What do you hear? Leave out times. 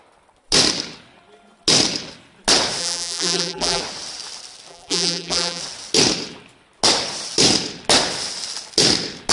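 Consumer fireworks battery, three cakes chained to fire one after another, shooting a fast string of shells whose bouquet bursts bang loudly, shot after shot.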